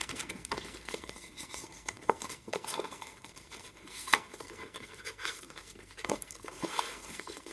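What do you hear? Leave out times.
Printed paper being folded and creased by hand: faint rustling and crinkling with scattered short crackles.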